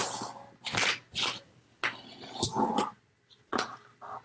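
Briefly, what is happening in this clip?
A sheet of paper being folded and creased by hand: irregular bursts of paper crinkling and rustling, broken by short pauses.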